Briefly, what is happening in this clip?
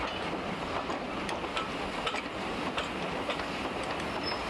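Steam train on the move: coaches rumbling and clattering over the rails.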